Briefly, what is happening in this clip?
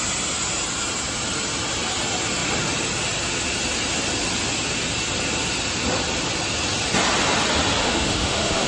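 CNC tube laser cutting machine with an automatic tube loader running.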